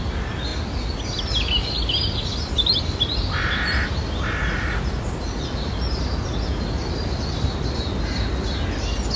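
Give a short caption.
Spring songbird chorus: several small birds singing and chirping at once, over a steady low rumble.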